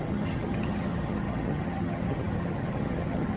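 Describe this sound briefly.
Steady low mechanical hum with an unchanging low drone and rumble, like a machine motor running, with a few faint clicks.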